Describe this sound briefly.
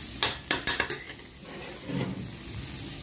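Flour and butter sizzling in a stainless steel pot while a metal spoon stirs and scrapes.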